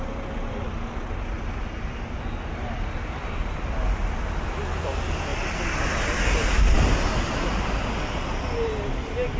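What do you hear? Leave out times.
City street traffic: cars passing in a steady wash of road noise that swells as vehicles go by.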